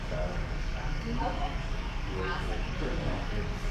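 Restaurant room noise: indistinct talk from other diners over a steady low hum.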